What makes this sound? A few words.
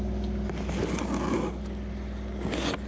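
machine hum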